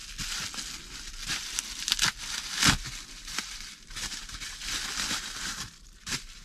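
Plastic bubble wrap crinkling and rustling as it is unwrapped by hand, with many small crackles and a louder crackle about two and a half seconds in.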